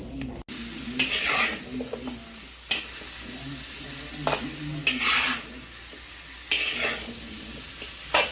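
Mixed vegetables stir-frying in a wok, with a steady sizzle. A metal spoon scrapes and tosses them in strokes about every second or so.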